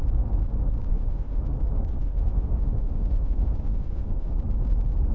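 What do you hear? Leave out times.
Steady, loud low rumble of road and engine noise inside a car's cabin while driving at highway speed.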